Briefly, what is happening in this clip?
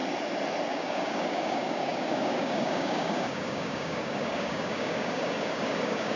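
Ocean surf: waves breaking and washing toward shore in a continuous, steady rush.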